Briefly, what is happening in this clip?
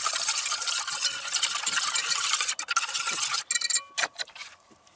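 Metal spoon clinking and scraping in a stainless steel bowl: a few taps.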